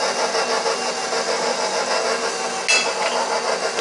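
Electric stand mixer running steadily, beating frosting as powdered sugar is added. One sharp click about three seconds in.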